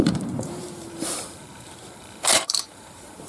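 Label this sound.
shotgun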